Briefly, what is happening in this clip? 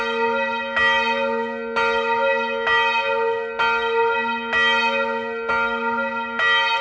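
Large church bell swinging and ringing alone. Low thuds come first.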